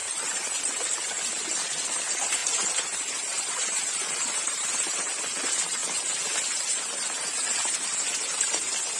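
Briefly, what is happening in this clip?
Steady rain falling on floodwater, a dense even patter of drops with no let-up.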